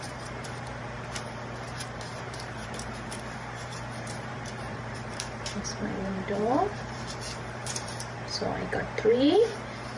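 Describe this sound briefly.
Small scissors snipping construction paper with many quick, light cuts, and the paper rustling as it is turned, over a steady low hum.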